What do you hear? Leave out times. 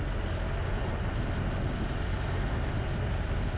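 Motorcycle running along the road, its engine rumble mixed with wind and road noise, with a faint whine that slowly falls in pitch.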